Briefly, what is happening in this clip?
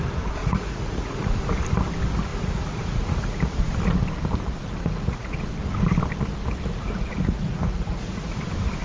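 Lake water lapping against a small boat or float just under a low-mounted action camera: a steady low rumble with irregular small splashes and knocks.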